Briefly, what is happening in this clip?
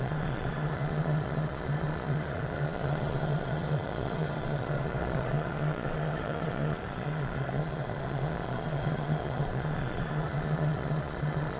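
Model 8550 thermoelectric generator's fuel burner running lit: a steady low hum with a rushing combustion noise over it, with no change in level.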